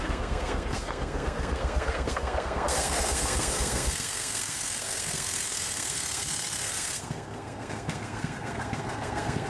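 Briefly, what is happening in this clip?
A large antique engine running with a rapid, steady low beat.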